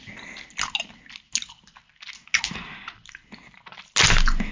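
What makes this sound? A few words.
candy wrapper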